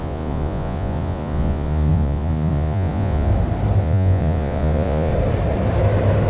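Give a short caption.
Rushing river water.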